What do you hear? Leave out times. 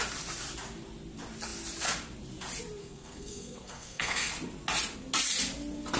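Steel plastering trowel scraping through wet cement mortar in a series of short, uneven strokes as a wall is skim-coated smooth.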